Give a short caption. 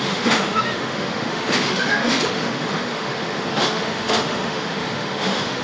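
Intermodal freight train of container and swap-body wagons rolling past close by, with a steady rumble and repeated clacks of the wheels over the rail joints.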